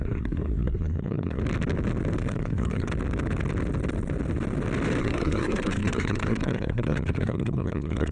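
Wind noise from riding a motorcycle at speed: a loud, steady rush of wind buffeting the microphone, with road noise underneath.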